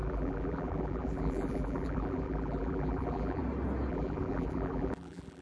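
Steady airliner cabin noise heard from a passenger seat: a loud, even low drone with rushing air. About five seconds in it cuts off suddenly to quieter wind on the microphone and surf.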